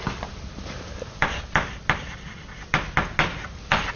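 Chalk writing on a blackboard: a quiet first second, then a handful of sharp, irregular taps and short scratches as the chalk strikes and drags across the board.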